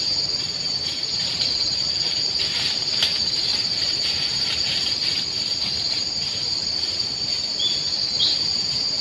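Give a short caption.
Steady high-pitched insect chorus with no let-up, faint and even, with a few brief high chirps and ticks scattered through it.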